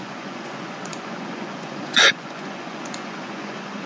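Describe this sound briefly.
Steady low hiss of a microphone's background noise, with faint clicks of a computer mouse now and then.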